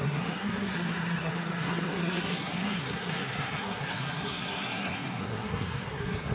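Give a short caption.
Low rumble of a motor vehicle in the background.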